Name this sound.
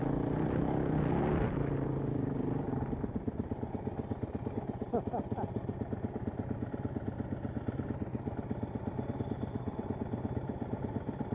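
motorcycle engine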